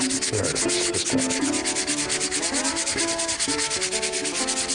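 Folded 120-grit sandpaper rubbed by hand over a carved stone oloid, in quick, even back-and-forth strokes at about eight a second. It is dry-sanding out the scratches left by the 80-grit stage.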